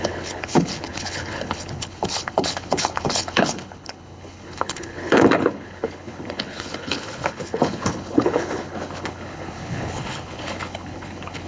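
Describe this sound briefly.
Hand ratchet with a 10 mm socket clicking as it backs out a purge solenoid mounting bolt.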